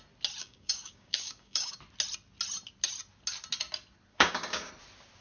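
Chef knife blade drawn through a handheld knife sharpener to polish the edge: quick, light scraping strokes, about three or four a second. About four seconds in comes one longer, louder stroke.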